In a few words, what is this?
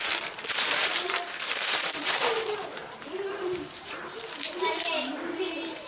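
gum wrapper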